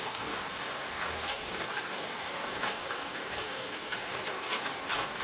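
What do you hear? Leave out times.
Ground chana dal paste frying in hot ghee and oil, sizzling with many small crackles, while a plastic spatula stirs and scrapes it around the pan.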